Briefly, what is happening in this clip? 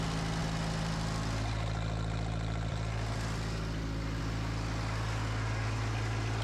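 John Deere 1010 crawler bulldozer's gasoline engine running steadily while its carburetor is adjusted to stop it surging.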